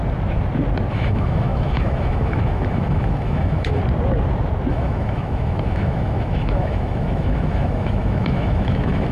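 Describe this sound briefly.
Bicycle riding over a rough dirt track.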